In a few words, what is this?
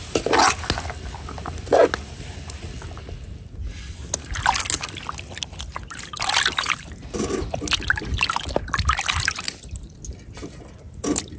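water splashing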